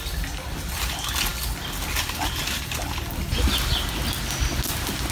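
Hand-pumped clay tube bellows puffing air into a charcoal furnace, an uneven snorting wheeze with a low rumble beneath and a few light knocks.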